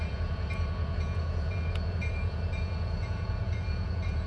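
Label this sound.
diesel locomotive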